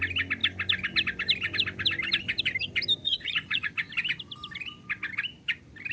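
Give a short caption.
Several bulbuls calling busily over one another: yellow-vented bulbul, ruby-throated bulbul and black-headed bulbul.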